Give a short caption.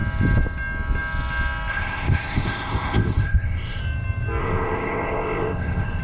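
Railroad crossing with its signal bell ringing over a steady low rumble.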